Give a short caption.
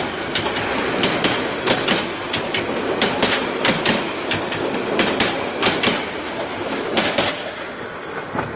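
Bangladesh Railway diesel locomotive passing at close range, sounding its horn.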